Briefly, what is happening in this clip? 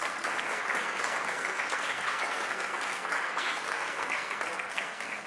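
Audience applauding, many hands clapping steadily.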